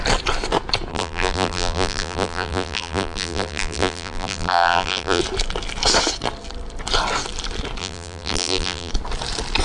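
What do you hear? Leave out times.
Close-miked eating of braised pig's trotters: a steady run of wet chewing, biting and mouth clicks.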